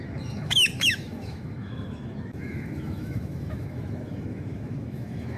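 Rose-ringed parakeets calling: two loud squawks in quick succession about half a second in, then only faint scattered calls from the feeding flock.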